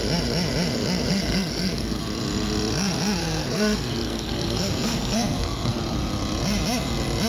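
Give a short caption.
Nitro RC buggy's .28-size glow engine running and revving up and down over and over as the throttle is blipped while driving. The engine is in break-in, so it runs a little rough.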